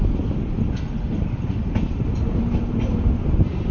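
Moving Indian Railways passenger train heard from an open coach door: a steady low rumble with a few sharp clacks from the wheels on the track, roughly once a second.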